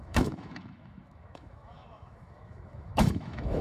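Two loud gunshots, one just under half a second in and one near the end, each followed by a rumbling echo that dies away.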